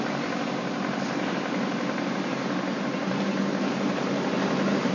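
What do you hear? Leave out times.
Engine of an old shrimp trawler running as the boat motors past.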